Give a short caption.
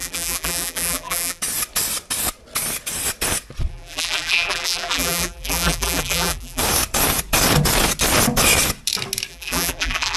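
Aerosol spray can of primer hissing in many short bursts as it is sprayed onto bare sanded metal.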